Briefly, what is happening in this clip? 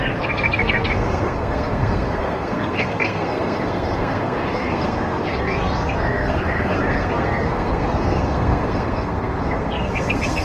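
Birds chirping in short rising and falling calls over a steady, noisy outdoor background.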